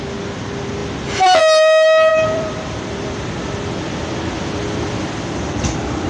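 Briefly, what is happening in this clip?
Passenger coaches rolling past on the rails with a steady high-pitched squeal.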